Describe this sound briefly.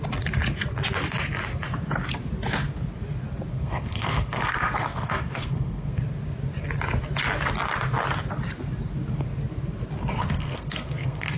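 Pages of a large illustrated book being turned one after another: faint, irregular paper rustles and swishes.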